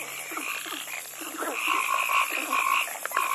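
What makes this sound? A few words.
frog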